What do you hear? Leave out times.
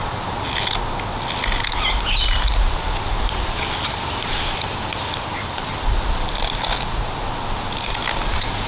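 Open-curve hook knife cutting thin shavings from the bowl of a green-wood jacaranda spoon: a series of short, quiet scraping cuts at an irregular pace.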